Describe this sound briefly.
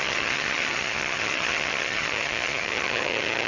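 Wind rushing over the microphone on a moving motorbike, with the bike's engine running faintly underneath.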